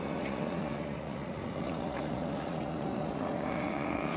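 Steady outdoor background noise with a faint mechanical hum running through it, like distant traffic or a machine, swelling slightly near the end.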